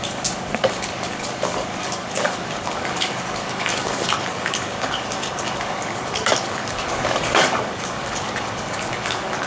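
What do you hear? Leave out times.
Light clicks and taps at irregular moments, a few of them sharper and louder, as the saw chain and guide bar of a STIHL MS 241 chainsaw are handled and checked on a wooden table, over a steady faint hiss.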